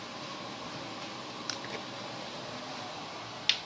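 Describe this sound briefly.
A sharp plastic snap as the fridge's evaporating drip tray is pulled free of its mount on the compressor.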